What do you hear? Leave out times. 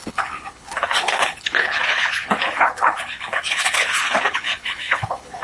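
Pages of a rulebook being turned by hand: three bouts of paper rustling and flapping with short gaps between.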